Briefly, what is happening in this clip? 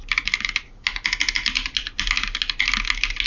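Fast continuous typing on a Plaid 40% mechanical keyboard with Novelkeys Cream linear switches lubed with Krytox 205g0 and DSA-profile keycaps.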